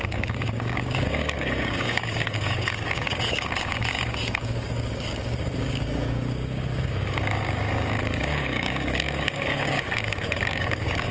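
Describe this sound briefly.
Off-road vehicle engine running under way on a gravel trail, its pitch stepping up and down with the throttle, over a steady rush of wind and tyre noise.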